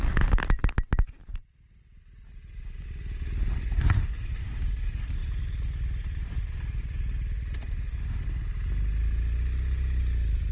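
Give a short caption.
BMW R1200R boxer-twin engine through an Akrapovic titanium exhaust.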